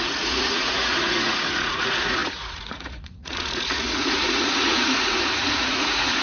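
Air ratchet running under the trigger as it drives in the two 8 mm screws of a generator's air filter cover: a steady hiss with a ratcheting buzz. It stops briefly about two and a half seconds in, then runs again.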